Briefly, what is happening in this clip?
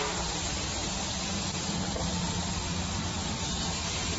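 Chicken breasts sizzling quietly on a gas grill as maple barbecue marinade is brushed onto them, with a few light taps.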